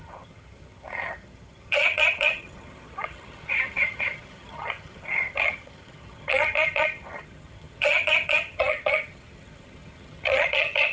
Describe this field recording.
Frogs chirping, Ecological pool, Zoom H2n MS+XY